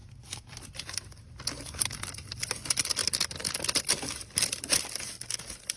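Clear plastic packaging bag crinkling and rustling as it is handled and pulled open by hand: a dense, irregular crackle.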